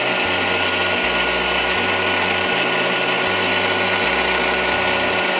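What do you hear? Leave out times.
Preethi Zodiac electric mixer grinder running at speed, grinding thick tomato, carrot and coriander chutney with no water added.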